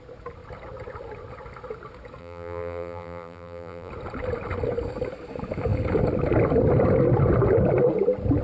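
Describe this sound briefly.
Muffled underwater sound in a swimming pool.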